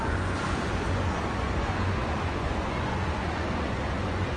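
Steady, even roar of background din with a low hum underneath and no separate events, the kind of constant rushing noise that fills an indoor waterpark hall.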